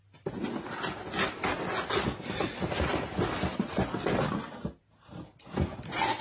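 Cardboard and paper packaging being handled: a dense rubbing and scraping with many small clicks for about four seconds while a pistol is lifted out of its shipping box, then a few shorter scrapes and knocks.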